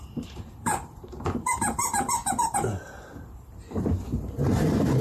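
A quick run of high squeaks, about five a second, from a plastic ride-on push car, then a steady rolling noise near the end as its plastic wheels start rolling over wooden deck boards.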